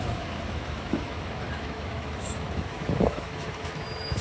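Three-axle double-decker city bus passing slowly: a steady engine and road rumble with a faint steady whine, and two short knocks, the louder about three seconds in.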